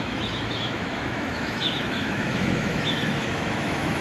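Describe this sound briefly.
Single-engine propeller light aircraft droning overhead, over a steady background rumble.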